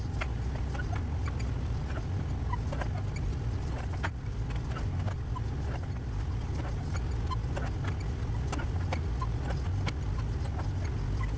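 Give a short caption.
Backhoe loader's engine running steadily while the boom and bucket dig, with frequent clanks and knocks from the bucket, linkage and digging throughout.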